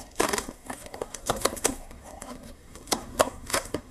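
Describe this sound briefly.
Cardboard mailer box handled in the hands: fingers scraping, tapping and rubbing on the cardboard in a few short spells of sharp scrapes and taps.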